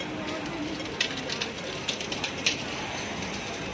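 Busy city-street background: steady traffic noise, with a cluster of sharp clicks between about one and three seconds in.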